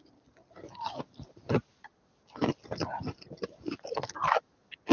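Close-miked biting and chewing of KFC's Chizza, a breaded fried chicken fillet topped with cheese and pepperoni, done as ASMR. Irregular crunches from the breading and wet chews, with short pauses between.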